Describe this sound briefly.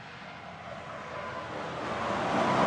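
Semi-trailer tanker truck approaching at highway speed, its engine and tyre noise growing steadily louder as it nears, with a steady whine running through it.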